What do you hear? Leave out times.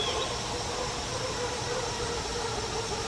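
Outdoor ambience: a steady low rumble like distant traffic under a faint high insect drone.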